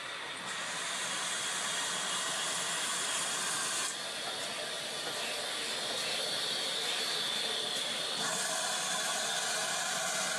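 Steam train, including GWR 28xx 2-8-0 No. 2807, running past close by: a steady hiss of steam over the rolling of the locomotives and coaches. It grows louder, with a sudden jump in loudness about seven and a half seconds in.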